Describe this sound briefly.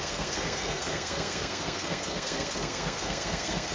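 Old four-cylinder stationary engine with a large flywheel, running steadily with an even beat.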